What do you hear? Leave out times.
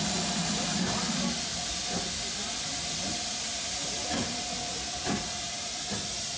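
GWR King class steam locomotive 6023 'King Edward II' standing still and hissing steam steadily, with a faint steady tone under the hiss and a few faint clicks.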